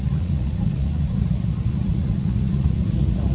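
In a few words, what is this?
rumble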